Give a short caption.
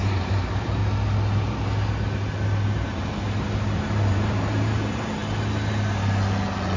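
Large diesel farm tractors driving slowly past one after another, including an International 1086, their engines running with a steady low drone.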